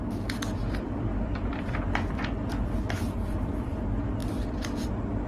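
A paper comic magazine handled and a page turned by hand: soft rustles and crinkles of paper, thickest in the middle, over a faint steady hum.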